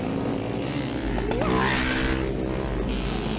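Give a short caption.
Several motorcycle engines running and revving as the bikes ride past, engine notes rising and falling in pitch.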